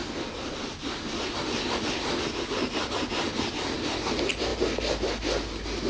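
A leather-care instant-shine wipe rubbed back and forth over the coated monogram canvas of a vintage Louis Vuitton Speedy handbag, in quick repeated strokes.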